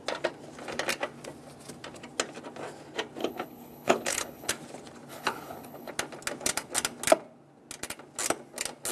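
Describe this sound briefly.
Small ratcheting wrench clicking in quick runs as a bolt is run down, among scattered knocks of metal tools and plastic trim.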